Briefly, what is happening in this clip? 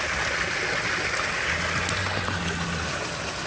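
Water streaming and trickling off a folding mesh fish trap as it is lifted out of the water and carried onto the bank.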